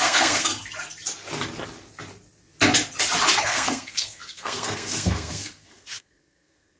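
Water splashing and sloshing in a plastic basin of foamy liquid detergent mix as the last of the water is added and stirred in. It comes in two spells with a short break about 2.5 seconds in, then stops suddenly.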